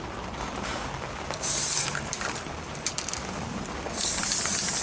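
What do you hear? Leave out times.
Aerosol spray-paint can hissing in a series of bursts as paint goes onto a steel helmet.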